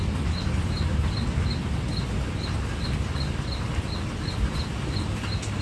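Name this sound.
cricket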